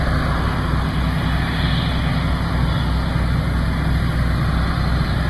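Distant, steady drone of a Thrush 510 crop-dusting plane's engine across open farmland.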